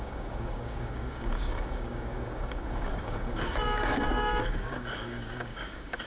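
Low steady rumble of a car on the road, heard through a dash camera. About three and a half seconds in, a car horn sounds for about a second, with a sharp bang partway through it.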